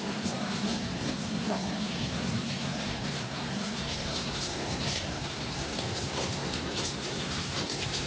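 Light rain falling, many small drops pattering and dripping on hard surfaces.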